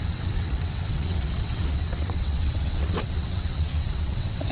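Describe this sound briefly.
A steady, high-pitched drone of insects calling at one unchanging pitch, over a low background rumble.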